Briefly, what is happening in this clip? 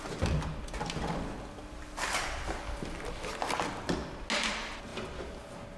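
Handling noises as the headlamp of a BMW 507 is taken out: the glass lamp unit and its metal rim rubbing and scraping, with a few sharper clicks and knocks.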